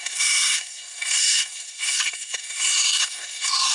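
Cordless drill-driver running in four short trigger bursts of under half a second each, a steady motor whine, as it drives screws through a board into a plywood frame.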